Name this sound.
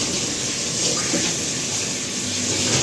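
water tap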